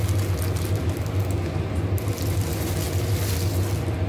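Soft wet squishing and rustling from hands in a plastic glove folding and pressing a soaked towel, over a steady low hum.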